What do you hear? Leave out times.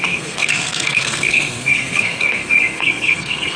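An animal calling over and over.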